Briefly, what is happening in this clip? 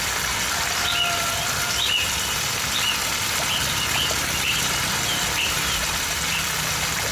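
Birds chirping in short, scattered calls.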